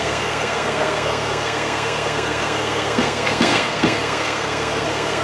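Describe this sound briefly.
Wood-Mizer LT50 Wide sawmill engine idling steadily.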